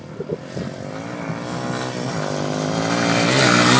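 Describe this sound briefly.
Dirt bike engine approaching and passing close by.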